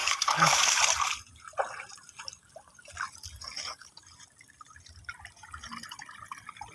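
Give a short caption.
Water splashing and trickling.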